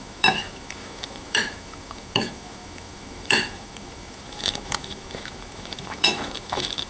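Eating at the table: metal spoons and forks clinking against ceramic plates about five times, the sharpest about three seconds in, with quieter chewing between the clinks.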